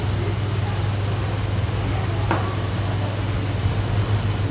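Background room noise with no speech: a continuous high-pitched insect-like trill that pulses slightly, over a steady low hum, with one faint click about two and a half seconds in.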